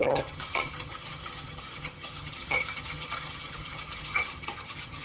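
Boar-bristle shaving brush building lather in a soap bowl: faint, with a few scattered light clicks and taps of the brush against the bowl.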